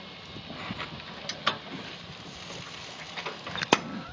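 A few sharp clicks and knocks of food being handled on the metal grate of a gas barbecue grill, the loudest about three and a half seconds in, over a steady background noise.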